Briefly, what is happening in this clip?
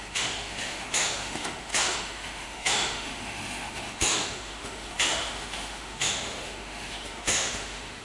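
Automatic spray bottle filling and capping machine running with a steady hum.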